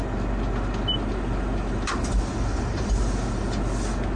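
Steady low hum inside a car's cabin, with one sharp click about two seconds in and two soft low thumps soon after.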